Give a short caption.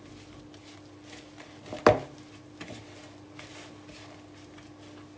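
Kitchen utensils and bowls knocking as flour is mixed into a butter-and-egg biscotti dough in a plastic bowl.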